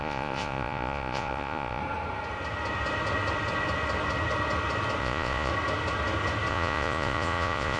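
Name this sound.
diesel heater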